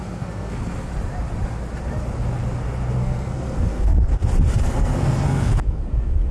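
Hurricane-force wind blowing hard, with strong gusts buffeting the microphone in low rumbles, the loudest about four seconds in.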